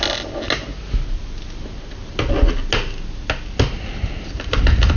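Scattered sharp clicks and taps, irregularly spaced, from a small screwdriver working screws out of an Acer Aspire E1-531 laptop's plastic bottom cover and from handling the case.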